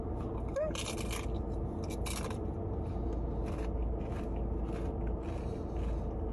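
Close-up chewing of crisp lettuce from a burrito bowl: irregular small crunches, the most distinct about half a second in and again between one and a half and two and a half seconds in. A steady low hum of the car cabin runs underneath.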